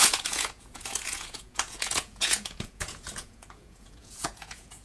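Foil booster-pack wrapper crinkling as it is torn open and pulled off the cards. The crinkling is loudest at the very start, comes in short crackles for the first few seconds, then fades to light rustles.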